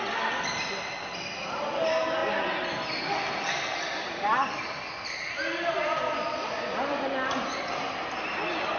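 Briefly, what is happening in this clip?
Badminton rackets striking shuttlecocks again and again on the surrounding courts, with a few short shoe squeaks on the court floor and players' voices, all echoing in a large hall.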